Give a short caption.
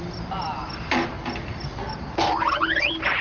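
Crickets chirping steadily.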